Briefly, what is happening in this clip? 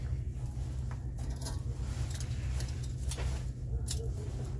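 Metal grill tongs clicking and clacking against a charcoal grill's steel grate as steaks are turned, a few sharp clicks at irregular moments. Under it runs a steady low rumble.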